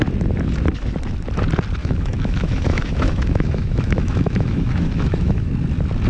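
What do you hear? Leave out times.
Wind buffeting the microphone of a camera riding on a moving mountain bike, with sharp clattering knocks from the bike over rough trail.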